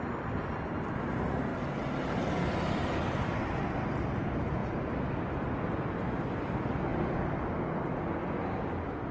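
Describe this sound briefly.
Alstom Citadis tram pulling away from a stop.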